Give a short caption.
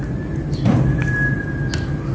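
Bamboo chopsticks tapping and clinking against a bowl and the pork bones being stirred in hot water.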